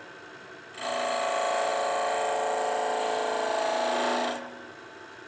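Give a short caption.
A small skew chisel cutting a cove in wood spinning on a lathe.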